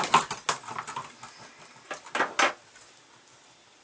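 Plastic food-dehydrator tray being handled and set down on the counter: a cluster of clattering knocks in the first second, then a few lighter knocks about two seconds in.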